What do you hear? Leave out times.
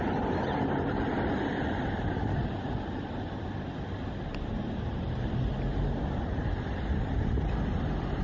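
Steady outdoor rumble.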